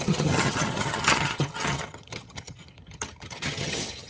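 A plastic zip-lock bag crinkling as a pile of LEGO minifigures and parts is tipped out onto a table, the small plastic pieces clattering against each other. The clatter is dense for about two seconds, then thins out to a few scattered clicks.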